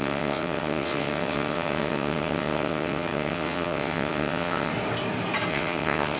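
Steady industrial machinery noise with a thin steady hum through it, and scattered light metal clinks from tongs and tools on a red-hot forging.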